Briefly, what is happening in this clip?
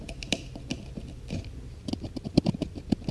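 A hand chisel paring the tenon off the base of a pin oak bowl: an irregular run of crackling scrapes and sharp clicks as wood chips break away.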